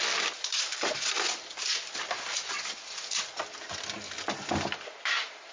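Plastic-wrapped frozen food packets crinkling and knocking lightly as they are handled and stacked into a freezer drawer, in irregular bursts with a few sharper clicks.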